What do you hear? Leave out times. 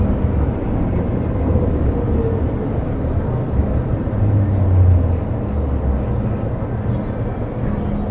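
Metro-Cammell EMU motor car heard from inside while running: steady rumble of wheels and running gear, with traction motor whine falling in pitch as the train slows.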